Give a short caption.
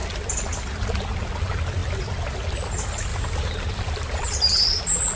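A shallow stream rushing over rocks makes a steady water sound.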